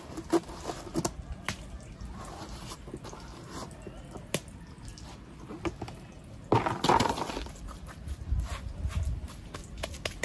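Hands working wet cob over an earth-oven dome: scattered soft pats, taps and scrapes on the earth, with one louder thump about six and a half seconds in.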